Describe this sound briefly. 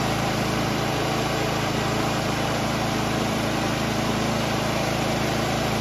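Woodland Mills HM130 MAX portable bandsaw mill running steadily under load: its gas engine drives the band blade as it cuts lengthwise through a log.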